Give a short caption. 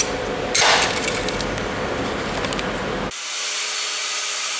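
3D printer running.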